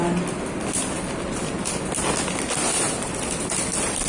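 Plastic shopping bags and a zip-top plastic bag rustling and crinkling as they are handled, with scattered sharp crackles and one louder snap near the middle.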